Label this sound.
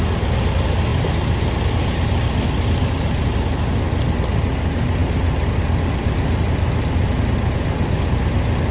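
diesel engine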